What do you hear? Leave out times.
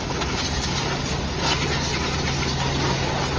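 High-pressure washer jet spraying steadily against a car's underbody and wheel arches, with the washer pump's low hum underneath.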